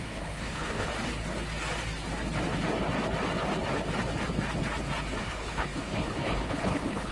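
Pressure washer lance spraying a high-pressure jet of water onto the side and wheel arch of a tanker trailer: a continuous hiss of spray, with a steady machine drone underneath.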